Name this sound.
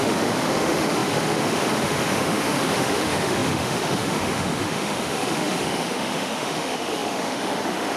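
ocean surf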